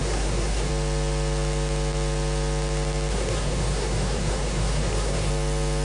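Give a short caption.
Steady electrical mains hum on the meeting room's microphone feed, with no other sound.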